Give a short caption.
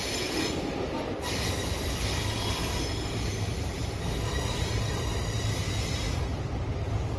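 Two 42 class diesel locomotives, with EMD V16 two-stroke engines, rumble slowly across a steel girder bridge while shunting.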